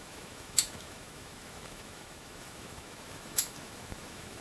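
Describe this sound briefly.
Small plastic spacer pieces being snipped free of an ESU speaker-baffle sprue.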